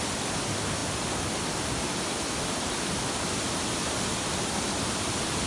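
Heavy white water of a waterfall torrent rushing over boulders close to the microphone: a dense, steady rush of water noise that cuts in abruptly just after the start.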